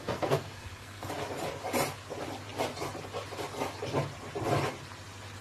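Pieces of lisan el-ter pastry dough deep-frying in hot oil, sizzling steadily, with louder spells of sizzling every second or so up to about four and a half seconds in.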